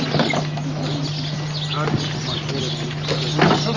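Outdoor background of distant voices and a few bird chirps over a steady low hum, with short snatches of speech about halfway through and near the end.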